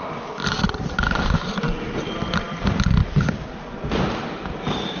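Irregular soft thumps and knocks of footsteps and a handheld camera being carried across a hard floor, over faint room hiss.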